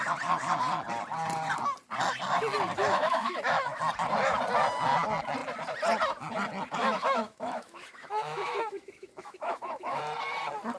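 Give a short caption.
A flock of domestic geese honking, many calls overlapping.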